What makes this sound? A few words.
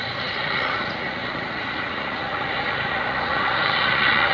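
helicopter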